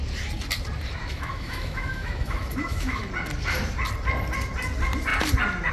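Dogs barking in quick repeated yaps, thickest from about one and a half seconds in onward; the dogs are worked up and excited.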